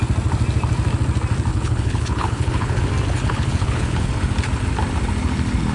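Small motorcycle engine running close by, its exhaust puttering in rapid, even low pulses as it rides past and away down the slope, slightly fainter toward the end.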